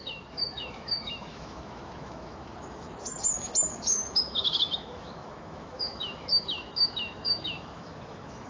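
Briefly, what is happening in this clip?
European robin singing.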